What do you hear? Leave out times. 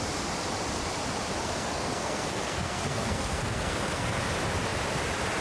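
Steady rush of the Fardagafoss waterfall and its stream cascading over rocks below.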